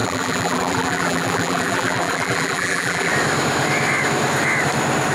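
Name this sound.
crow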